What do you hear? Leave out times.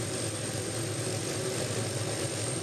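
Small helicopter running on the ground after a cold start, its main rotor spinning up.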